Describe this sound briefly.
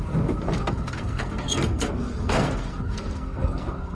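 A siren wails steadily in the background over a low rumble.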